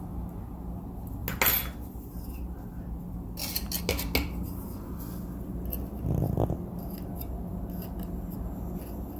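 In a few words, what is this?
clicks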